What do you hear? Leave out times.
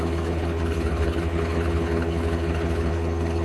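Jeweller's polishing motor running at steady speed, turning a brush wheel: a constant hum with evenly spaced overtones.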